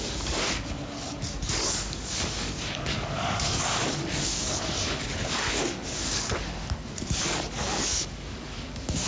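Hands rubbing and kneading the neck and shoulders during a head and neck massage, a series of soft swishing strokes about one or two a second, with a few small clicks.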